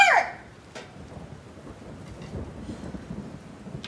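A woman's short, high, drawn-out exclamation at the very start, then a faint low rumbling noise for the rest.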